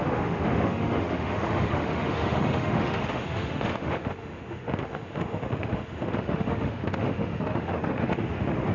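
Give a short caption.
Wind rushing over the microphone from a vehicle moving at highway speed, with road noise underneath.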